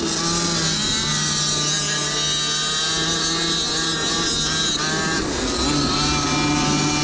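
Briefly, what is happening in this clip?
GoPed GoQuad's small two-stroke engine running at high revs under racing load.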